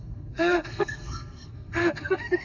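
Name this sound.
child voice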